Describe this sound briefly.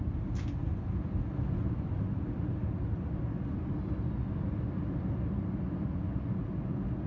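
Boeing 787 landing rollout on a wet runway heard from the cabin: a loud, steady rumble of the engines in reverse thrust together with the wheels on the runway.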